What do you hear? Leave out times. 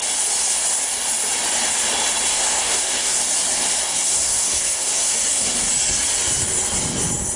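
RegioJet passenger train hauled by a class 162 electric locomotive passing at speed and drawing away.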